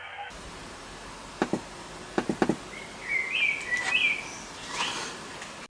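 Several sharp clicks from a laptop keyboard over a steady background hiss, with a few short high chirps in the middle.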